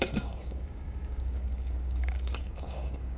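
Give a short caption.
Close-miked mouth sounds of a person chewing and biting food, with many sharp, irregular clicks and smacks.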